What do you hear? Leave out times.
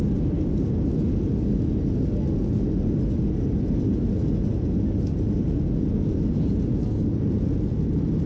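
Steady low rumble inside the cabin of a Boeing 737-800 taxiing, its CFM56 engines at low thrust. The level stays even with no build-up, so the take-off roll has not begun.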